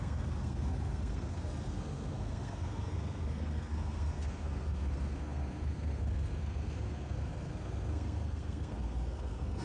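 City street traffic, with a heavy vehicle's engine running close by as a steady low rumble.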